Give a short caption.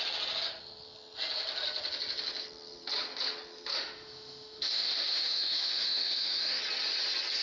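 Sabermach Dark Storm lightsaber's sound board through its speaker.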